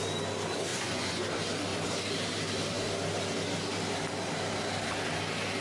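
Numatic Henry Blue 160 cylinder vacuum cleaner running steadily with a low hum and airy hiss, just switched on, its whine rising over the first second. Occasional faint clicks as oat flakes are sucked up from the carpet.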